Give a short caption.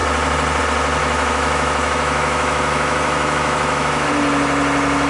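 Diesel engine of a loaded off-road dump truck running hard as it hauls dirt. Its pitch holds steady.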